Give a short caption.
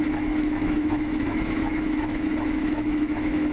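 English Electric V12 diesel engine of a Class 37 locomotive idling steadily just after a cold start, with a steady high whine over its running.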